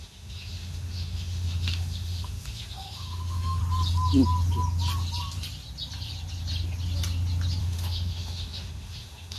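Hand-eating sounds, with small scattered clicks and smacks of fingers and mouths on rice and fish, over a steady low hum that swells and fades. Near the middle a distant bird gives one drawn-out call of about two and a half seconds.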